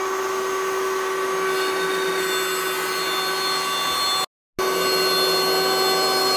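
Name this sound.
CNC router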